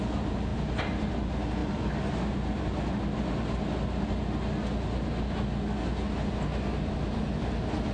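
Steady low mechanical drone with a constant hum, with one sharp click about half a second in.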